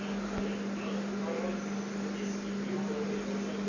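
A steady low hum that does not change, with faint voices behind it.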